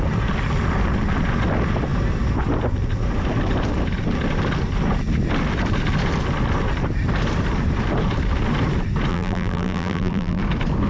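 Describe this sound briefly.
Wind buffeting a ride-mounted camera's microphone, mixed with a knobby tyre rolling over a dirt and gravel trail. The noise is steady and heavy in the low end throughout.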